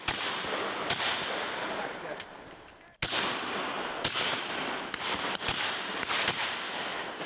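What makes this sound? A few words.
shotgun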